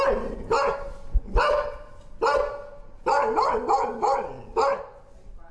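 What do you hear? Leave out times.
Dog barking repeatedly, a rapid string of short barks.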